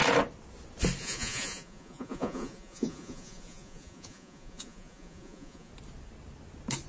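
Close handling noises of fingers and a plastic pick tool working at an air rifle's breech while seating the new breech-seal O-ring: a sharp click just under half a second in, a scraping rub around a second and a half, then scattered light ticks and another click near the end.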